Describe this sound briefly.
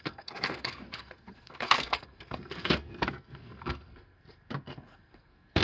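Hard plastic parts of a Hayward pool-cleaner body knocking and scraping as the top shell is handled and lifted off its base: irregular knocks and clatter.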